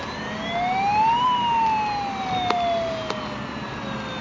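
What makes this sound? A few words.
model boat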